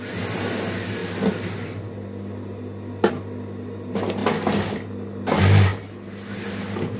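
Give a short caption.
Industrial sewing machine stitching fabric in several short runs, with a steady motor hum between them.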